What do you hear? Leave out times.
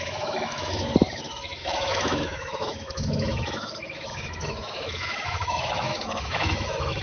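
Gas burner of a two-burner Eagle gas stove burning, its flame giving a rushing hiss that rises and falls.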